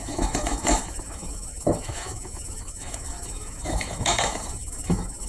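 Plastic loom pins and a metal hook making light, irregular clicks and taps as rubber loom bands are stretched and placed onto the pins, about six in all, over a steady low hum.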